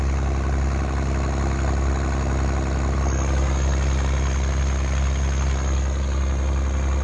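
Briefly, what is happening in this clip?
Heavy military truck engine of an M35A2 deuce-and-a-half, the turbocharged multifuel inline-six, running steadily under load as the truck pushes through deep floodwater. It is heard from inside the cab as a loud, deep drone with a thin high whine above it.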